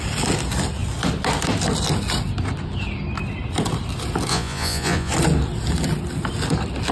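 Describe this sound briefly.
Masking tape and masking paper being peeled off a painted car hood by hand: an irregular run of sharp crackles and tearing sounds.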